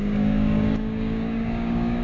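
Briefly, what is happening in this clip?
Car engine and road rumble heard from inside the cabin while driving fast.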